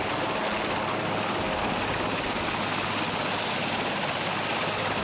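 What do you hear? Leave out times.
Marine One, a Sikorsky VH-3D Sea King helicopter, running on the ground with steady rotor and turbine noise.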